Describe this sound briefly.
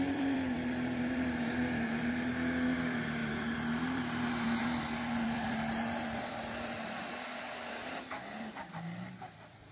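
Pro Stock pulling tractor's diesel engine running flat out under load while pulling the sled, a loud, steady high note that wavers slightly.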